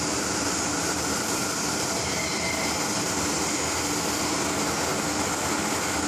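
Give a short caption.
Inside the car of an MTR M-Train (Metro-Cammell EMU) running through a tunnel: a steady, loud rumble and rush of wheels on rail and air.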